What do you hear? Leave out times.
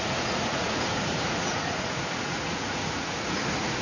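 Steady outdoor background hiss with a constant thin high whine.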